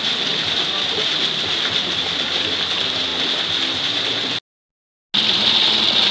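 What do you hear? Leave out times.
Steady outdoor ambience beside a concrete irrigation canal: water running in the canal, with a steady high-pitched drone over it and a few faint clicks.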